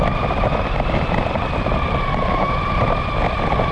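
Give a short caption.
Radio-controlled car driving on a road: its motor whines in irregular pitch glides that rise quickly and sink again as the throttle changes, over a steady rumble of tyres on pavement.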